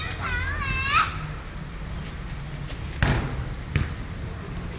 兒三公園, Gongguan Township - in the Park
in the Park, traffic sound, play basketball, Child, Binaural recordings, Sony PCM D100+ Soundman OKM II
Gongguan Township, Miaoli County, Taiwan